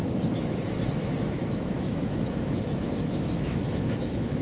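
Small birds chirping repeatedly, short high chirps several times a second, over a steady low background rumble of outdoor ambience.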